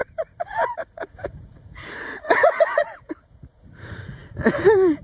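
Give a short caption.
A person laughing hard.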